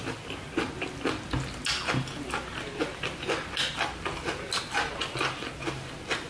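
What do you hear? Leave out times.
A person chewing and biting crunchy raw vegetables and pounded long-bean salad, with irregular crisp crunches and a few louder bites scattered through.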